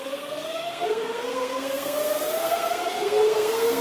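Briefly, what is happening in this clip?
Electric limited express train pulling out of the station.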